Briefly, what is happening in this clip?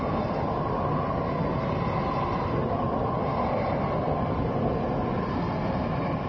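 Hand-held propane torch burning steadily as it heats the asphalt for a road-marking symbol.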